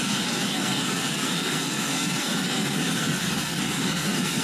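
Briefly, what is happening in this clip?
Hair dryer blowing steadily, a rushing airflow with a faint steady whine from its fan.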